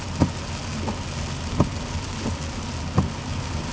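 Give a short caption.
Heard from inside a car driving on a wet road in the rain: a steady low rumble of engine and tyres under a light hiss.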